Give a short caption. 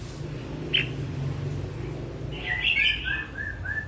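Male red-whiskered bulbul singing.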